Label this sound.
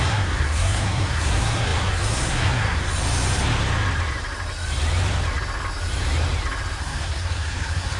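truck engine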